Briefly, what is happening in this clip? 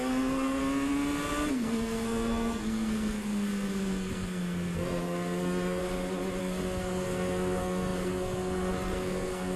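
Kawasaki Ninja ZX-6R 636 inline-four engine idling.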